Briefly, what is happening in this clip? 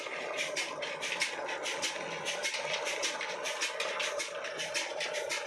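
A 35 HP desi Ruston-type single-cylinder diesel engine running steadily under load.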